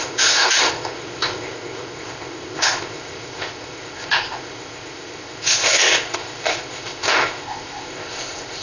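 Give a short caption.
A few sharp metal clanks and clicks as a steel pipe is set and clamped in a drill press vise.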